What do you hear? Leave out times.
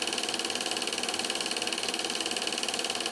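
Steady mechanical whir of a film projector running, a constant hum with a few fixed tones over hiss that never changes.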